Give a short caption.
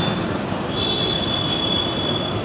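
Steady street traffic and engine noise.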